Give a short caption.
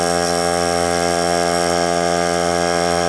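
Greenworks 40 V cordless air compressor's motor running steadily, refilling its tank.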